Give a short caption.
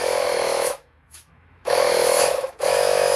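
Small electric air compressor running steadily under load as it pressurises an oil pressure switch to test whether the switch opens.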